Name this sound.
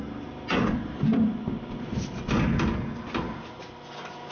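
metal panel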